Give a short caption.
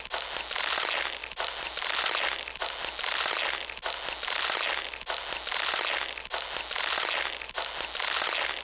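Water spraying from a garden hose nozzle onto plants and leaves: a rushing, hissing spray that swells and dips in an even, repeating rhythm.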